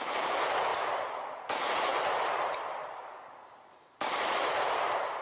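Three 9mm pistol shots fired one at a time, the second about a second and a half after the first and the third about two and a half seconds later. Each shot fades out slowly over a second or two.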